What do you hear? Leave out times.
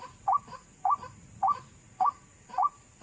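White-breasted waterhen call.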